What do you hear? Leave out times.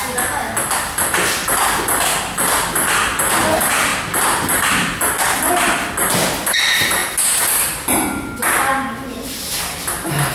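Table tennis rallying: the celluloid-type ball clicking in quick succession off rubber paddles and the table tops, with overlapping rallies and people talking.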